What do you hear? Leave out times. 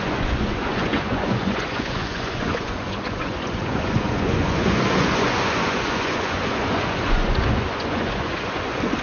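Sea waves washing onto the shore.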